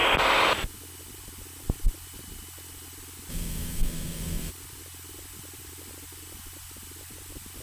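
Cirrus SR20's piston engine and propeller droning steadily in the cockpit during cruise flight, a low, even hum with no change in pitch.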